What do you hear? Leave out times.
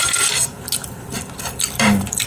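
Metal tongs handling crispy fried chicken on a plate.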